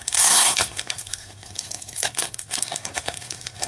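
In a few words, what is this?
sticky tape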